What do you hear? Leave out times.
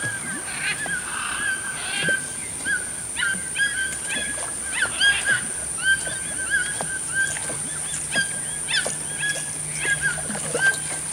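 Birds calling over and over in short repeated notes, over a steady high-pitched whine.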